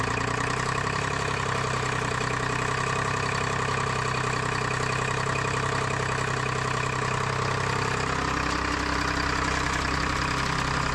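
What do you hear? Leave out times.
Detroit Diesel 3-53T, a turbocharged three-cylinder two-stroke diesel, running on a test stand while warming up after a cold start.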